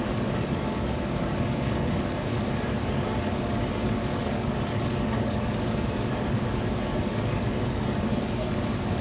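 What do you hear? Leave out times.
Steady low rumbling noise that stays level throughout.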